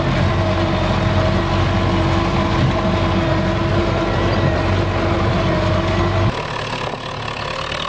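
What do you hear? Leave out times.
Belarus MTZ-82 tractor's four-cylinder diesel engine running steadily under load while pulling a plough through frozen ground.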